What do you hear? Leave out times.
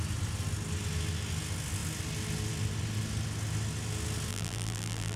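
Toro riding lawn mower's engine running steadily while mowing grass, mixed with the low rumble of a passing freight train.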